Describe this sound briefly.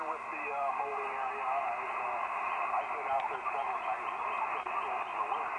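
Elecraft KX2 transceiver's speaker playing 20-metre sideband band noise.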